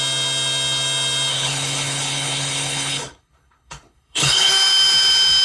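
Cordless drill boring a 1/8-inch hole through a pilot hole in a plastic crate panel. It runs steadily, stops about three seconds in, then runs again louder and higher-pitched near the end.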